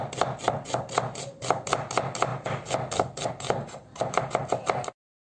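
Chef's knife chopping a red onion on a wooden cutting board: quick, even knocks of the blade against the board, about four a second, stopping abruptly about four and a half seconds in.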